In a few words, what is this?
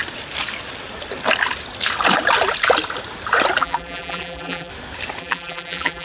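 water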